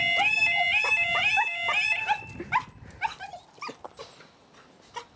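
Railway level crossing warning alarm sounding a warbling two-tone yodel that signals the barriers are lowering for an approaching train. It cuts off suddenly about two seconds in, followed by faint clicks and short chirps.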